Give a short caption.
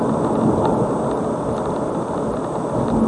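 Car driving along a road: steady tyre and engine noise, with a few light rattles.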